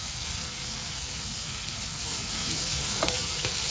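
Sliced red onion and cauliflower florets sizzling in oil in a nonstick frying pan. A wooden spatula knocks against the pan a few times near the end as the vegetables are stirred.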